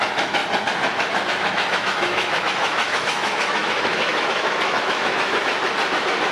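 Darjeeling Himalayan Railway B-class 0-4-0 saddle-tank steam locomotive working a train, its exhaust chuffing rapidly and evenly, about four or five beats a second. The beats fade about three and a half seconds in into a steady rush.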